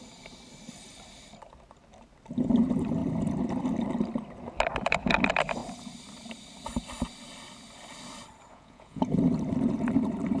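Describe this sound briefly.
Scuba regulator breathing heard underwater.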